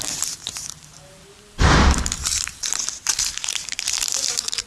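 Gold foil and paper wrapper of a small white chocolate bar crinkling and tearing as it is unwrapped by hand, with fine crackles throughout and one loud thump about two seconds in.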